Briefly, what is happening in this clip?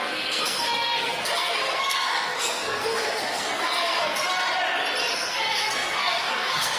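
Spectators' voices filling a school gym during a basketball game, many people talking and calling out at once at a steady level, with a basketball bouncing on the hardwood court.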